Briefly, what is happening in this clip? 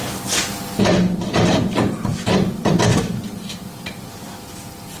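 The lower eye of a Volvo V70's worn Nivomat rear shock absorber being worked by hand off its bolt stud, metal scraping and knocking.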